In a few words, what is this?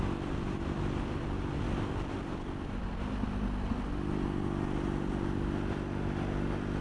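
motorcycle engine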